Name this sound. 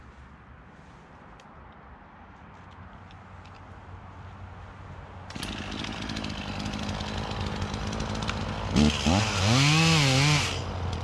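chainsaw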